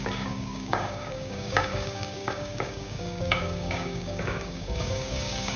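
Chopped tomato is tipped into a hot iron wok and stirred with a wooden spatula. Food sizzles steadily underneath, with several sharp knocks and scrapes of the spatula against the pan.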